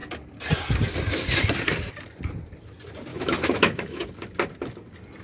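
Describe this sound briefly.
Domestic pigeons cooing inside a wooden loft, with metallic clicks from a padlock and door latch being handled.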